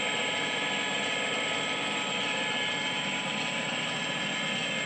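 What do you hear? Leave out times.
Electric RC model Sea Fury's propeller running up.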